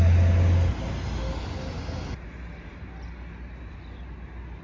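Road traffic: a motor vehicle running by with a loud low rumble that falls away about a second in, then quieter street ambience.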